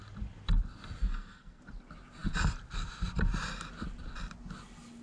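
Handling noise from a tripod-mounted camera being moved: scattered soft knocks and thumps with rustling, the strongest about half a second in and near the middle.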